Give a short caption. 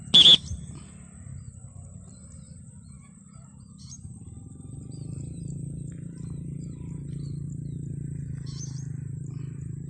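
Rainbow lorikeet giving short, loud, harsh screeches.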